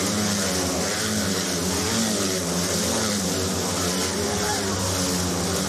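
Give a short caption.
Several motorcycles riding round inside a steel-mesh globe of death, their engines running together in a continuous loud drone whose pitch keeps rising and falling as the riders speed up and ease off.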